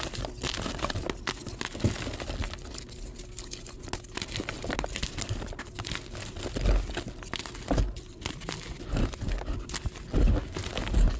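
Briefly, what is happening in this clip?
Dyed gym chalk crushed and crumbled between the fingers into powder: a dense, irregular run of crunches and crackles with many sharp snaps, played back sped up.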